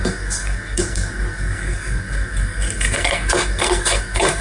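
Scissors cutting a sheet of slightly thick paper: a run of short snips and crunches, coming thicker about three seconds in.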